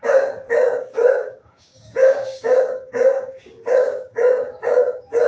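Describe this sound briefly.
A dog barking, about eleven barks in three quick runs with short pauses between them.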